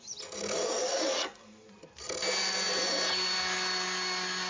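One scraping stroke of a spokeshave shaving an ash axe handle. About two seconds in, an AEG cordless random orbital sander starts running steadily on the wood, with a low hum and a thin high whine.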